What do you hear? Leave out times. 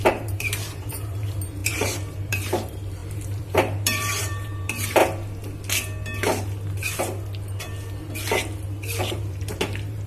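Metal spatula stirring and scraping thick mango pickle around a metal wok.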